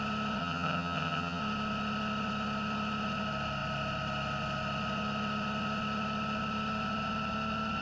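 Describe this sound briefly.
Motorcycle engine running steadily while cruising along a road, with a steady high whine over the engine note.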